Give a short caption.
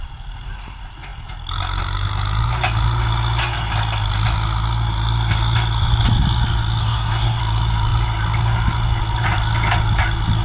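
Farm tractor's diesel engine running steadily under load as it pulls a disc plough through dry soil, with scattered knocks and clanks from the implement.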